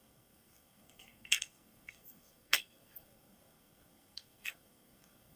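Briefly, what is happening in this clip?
Plastic parts and joints of a Transformers Voyager Class Motormaster action figure clicking and snapping as they are moved into place by hand. The clicks are short, sharp and scattered at irregular intervals, with near silence between them.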